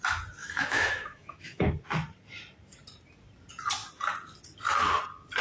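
Ice being crunched and chewed between the teeth: a string of short, sharp, irregular crunches, loudest about half a second in and again near the end, with a quiet pause in the middle.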